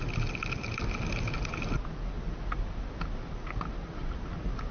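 Underwater sound picked up by an action camera in its housing: scattered sharp clicks and crackle over a faint high whine. About two seconds in this gives way to a quieter background with only a few sparse ticks.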